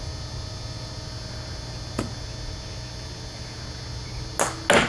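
A small child's golf club striking a ball off a hitting mat: two sharp cracks about a third of a second apart near the end, the second the louder, after a faint tap about two seconds in.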